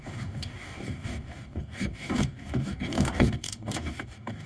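13 mm wrench backing out a bracket bolt on the coolant bypass valve, giving irregular metal clicks and scraping as the bolt spins loose.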